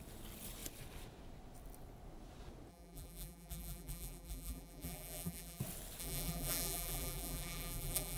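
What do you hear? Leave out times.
A knife cuts through gold-leaf-covered roast chicken with a fine, crinkly crackling.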